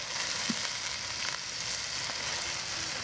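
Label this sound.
cooking pot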